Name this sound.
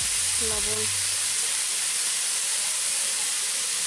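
frying vegetables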